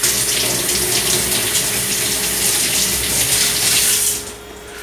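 Water running from a tap as sticky plastic ice-pop bags are rinsed under it; it stops about four seconds in.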